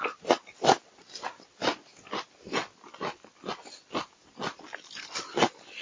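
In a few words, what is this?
chewing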